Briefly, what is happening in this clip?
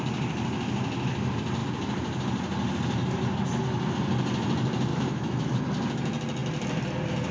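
Houseboat engine running steadily while the boat is underway.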